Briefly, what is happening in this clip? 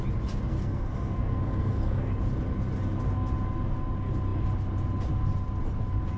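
Train running, heard inside the passenger car: a steady low rumble.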